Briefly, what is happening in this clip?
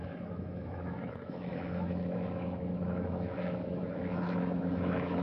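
Police helicopter with a two-blade main rotor flying low overhead: a loud, steady drone of rotor and engine whose pitch shifts several times as it circles and passes.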